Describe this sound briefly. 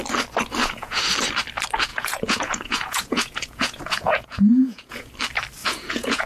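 Close-miked crunchy chewing of a mouthful of shredded cabbage salad.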